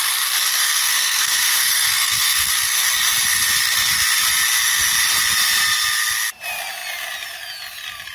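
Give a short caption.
Angle grinder with a thin cutting disc cutting into a steel bolt.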